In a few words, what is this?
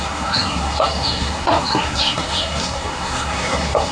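paper cup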